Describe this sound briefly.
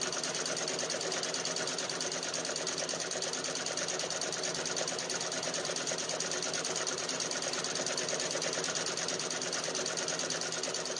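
Feiyue multi-needle embroidery machine stitching steadily: a fast, even mechanical clatter of the needle bar.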